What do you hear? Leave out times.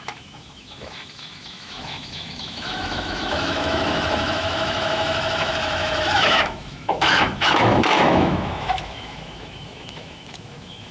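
Power drill fastening the metal roofing.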